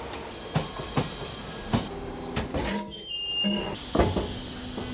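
Slow-moving coupled railway cars clanking: irregular sharp knocks, about a second apart, from wheels over rail joints and points and from the coupled cars, over a low rumble.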